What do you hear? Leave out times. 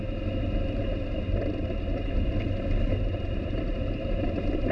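ATV (quad) engine running steadily as it rides along a dirt trail.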